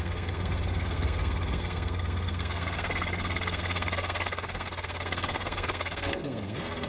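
Helicopter in flight with the doors off: a steady low drone from the rotor and engine, with wind noise over it. Near the end the drone drops away for a moment and a short falling-then-rising tone sounds.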